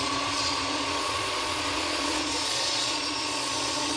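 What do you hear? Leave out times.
A sliding compound mitre saw: a couple of short knocks.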